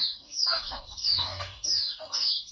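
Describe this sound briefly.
Birds calling.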